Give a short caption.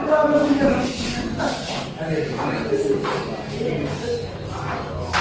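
Murmured talk of onlookers in a large hall, broken by a few sharp clicks of a pool cue striking the cue ball and billiard balls colliding.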